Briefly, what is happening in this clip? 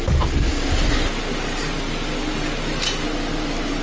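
Plastic storage cabinet doors being opened with a rattle.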